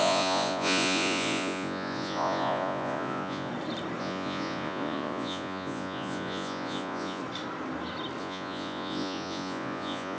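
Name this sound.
razor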